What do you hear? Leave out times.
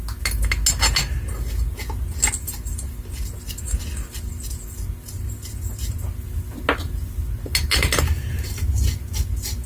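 Small metal clinks and taps of head bolts being handled and threaded into a lawnmower engine's cylinder head by hand.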